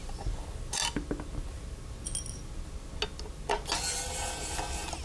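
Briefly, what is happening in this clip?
Screwdriver turning screws in a metal keyboard case.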